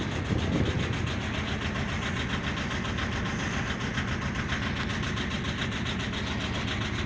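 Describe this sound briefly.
Ferry boat's engine running steadily.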